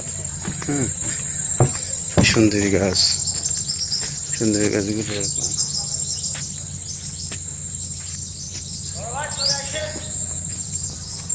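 Steady, high-pitched drone of insects in a mangrove forest, one unbroken shrill note throughout, with a few sharp knocks and brief bits of voices over it.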